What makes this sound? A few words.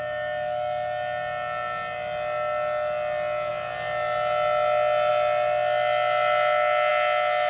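warning siren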